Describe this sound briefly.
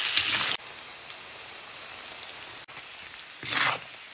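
Sliced wild mushrooms sizzling as they stir-fry in an iron wok.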